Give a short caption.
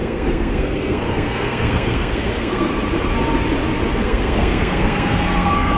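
KRL Commuter Line electric multiple unit running into a station along the platform, its wheels rumbling on the rails as the cars roll past.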